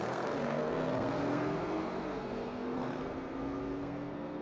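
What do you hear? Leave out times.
Porsche 911 Turbo and a Mercedes-AMG E-Class saloon launching side by side from a standing start: loud engine notes climbing in pitch and dropping back at several quick upshifts.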